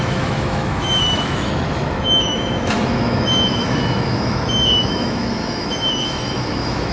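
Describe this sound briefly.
12-ton overhead bridge crane running as it carries a steel coil on a C-hook.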